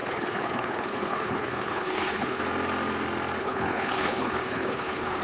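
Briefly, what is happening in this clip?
Small outboard motor running steadily at a constant speed, with a few brief splashes of water.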